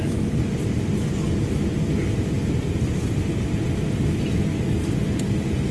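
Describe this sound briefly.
Steady cabin noise of a Boeing 787 Dreamliner climbing after takeoff, heard inside the cabin: an even roar of the engines and rushing air, low and heavy, with a faint steady hum above it.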